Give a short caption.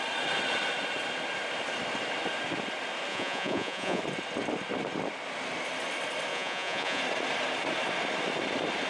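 MTR South Island Line S-train metro train running slowly along the track. Two spells of high-pitched squealing come from its running gear.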